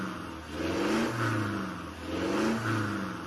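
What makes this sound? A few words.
car exhaust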